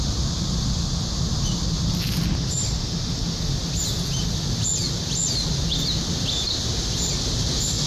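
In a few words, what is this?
bulbul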